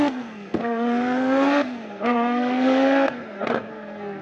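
A racing car engine accelerating hard through the gears. The pitch climbs in each gear and drops at each shift, about every second and a half, with sharp cracks between the shifts. After the last change it eases off and fades.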